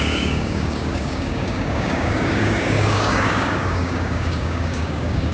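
Onion pakoras deep-frying in a large karahi of hot oil, a steady sizzle as they are stirred with a metal slotted spoon, over a constant low hum of street traffic.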